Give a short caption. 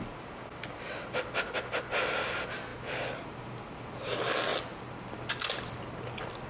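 Close-up eating sounds: several slurps of thick udon noodles and creamy sauce taken from a wooden spoon, with chewing between.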